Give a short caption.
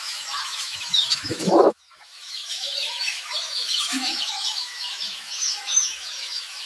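Birds chirping continuously, many short high calls overlapping.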